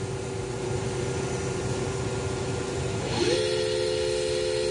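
Spindle of an EMAG VL-3 inverted CNC lathe running with a steady two-tone hum at about 500 RPM. A little over three seconds in the pitch wavers and settles slightly higher, and a thin high whine joins as the spindle drive changes speed.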